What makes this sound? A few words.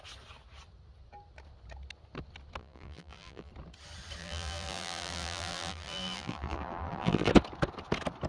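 cordless drill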